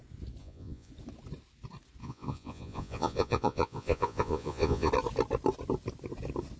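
Oxford Sandy and Black sow grunting and snuffling close up. A fast run of short grunts, several a second, starts about two seconds in and eases off near the end.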